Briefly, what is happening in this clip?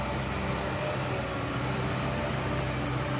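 Caterpillar 316E L hydraulic excavator working: its diesel engine runs steadily under load with a wavering whine over the drone.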